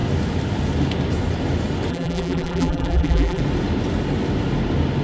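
Car driving along at a steady speed, heard from inside the cabin: a steady low engine hum under even road and tyre noise.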